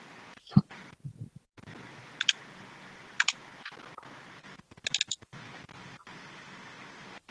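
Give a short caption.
Computer mouse clicks: about a dozen short, faint clicks at irregular intervals, some in quick pairs, over near silence.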